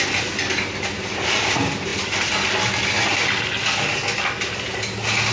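Shovels and rakes scraping and clinking against the steel tailgate of a tipped dump truck as asphalt mix is worked out of the bed, with scattered short clinks throughout. The truck's engine runs steadily underneath, its hum growing louder near the end.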